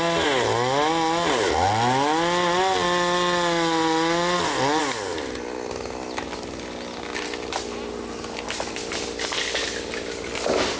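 Chainsaw revved up and down in several quick blips, then held at high revs for about three seconds before dropping off about five seconds in. After that a quieter, steadier sound with scattered cracks and knocks, the loudest near the end.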